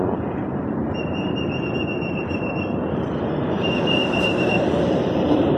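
Outdoor road-traffic noise: a steady rumble of passing vehicles, with a high, thin whine that comes and goes three times.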